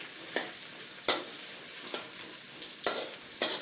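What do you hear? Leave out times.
Chopped garlic sizzling in hot oil in a steel wok, with frequent sharp clicks and scrapes of a metal spatula stirring it against the pan.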